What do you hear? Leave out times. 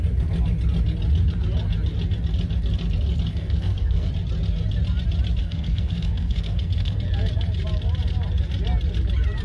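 Classic car engines running at a slow crawl, a steady deep rumble.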